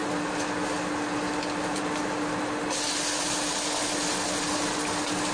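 Kimchi pancake sizzling in oil in a frying pan, the sizzle jumping louder about two and a half seconds in and easing off again, over a steady low hum.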